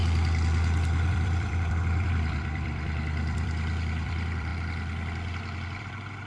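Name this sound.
car engine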